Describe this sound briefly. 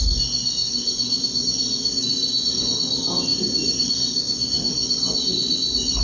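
Night chorus of rainforest insects: a steady, fast-pulsing high trill with other insects buzzing higher still, and a few soft low knocks.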